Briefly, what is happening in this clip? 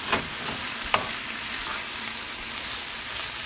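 Dungeness crab meat, mushrooms and garlic sizzling in a nonstick skillet, with a steady frying hiss. A wooden spoon stirs the filling, knocking and scraping against the pan a handful of times.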